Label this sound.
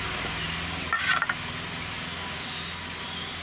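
ambience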